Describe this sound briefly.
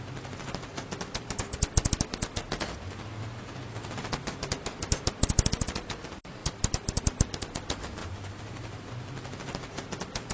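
Echolocation calls of a 검은집박쥐, the Alashanian pipistrelle (Hypsugo alaschanicus).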